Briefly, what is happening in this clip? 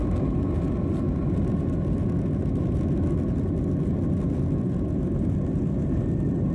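Cabin noise of a Boeing 737-700 taxiing, heard from a window seat over the wing.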